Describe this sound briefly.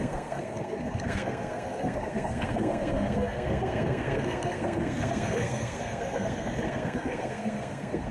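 Muffled underwater gurgling and bubbling from scuba divers' exhaled air and regulators, running on without pause.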